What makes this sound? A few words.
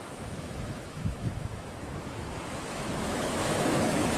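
sea waves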